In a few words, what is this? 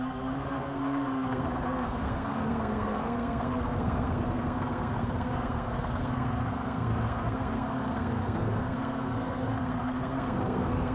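drone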